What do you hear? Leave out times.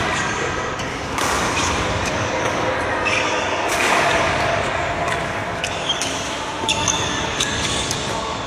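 Badminton doubles rally: several sharp racket strikes on the shuttlecock, with short high shoe squeaks and thudding footsteps on the court floor in between.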